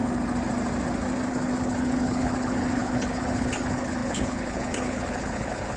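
Heavy diesel engine idling steadily, with a steady hum in it that fades out a little before the end. About midway, four sharp metallic clinks sound roughly half a second apart over the engine.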